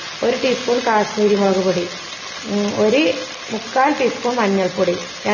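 Onion and tomato masala sizzling as it fries in oil in a pot, a steady hiss, with a woman's voice talking over it at intervals.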